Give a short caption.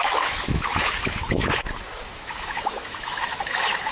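Water splashing and trickling as a mosquito net is dragged through a shallow, muddy pond by people wading in it. Scattered splashes come first.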